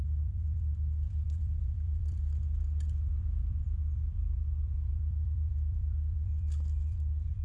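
A steady low rumble throughout, with a few short metallic clicks as fishing pliers work a lure's hook out of a caught fish's mouth; the clicks come about a second in, twice more shortly after, and once more near the end.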